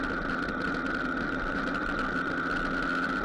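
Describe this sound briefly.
Small two-stroke moped engine running on the move, heard from a camera on a moving moped.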